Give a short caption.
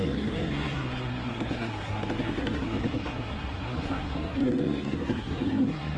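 KTM dirt bike engine revving up and dropping back again and again as the rider works the throttle on a tight, rutted trail, picked up close by a helmet-mounted camera.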